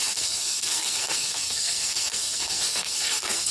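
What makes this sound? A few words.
palm leaves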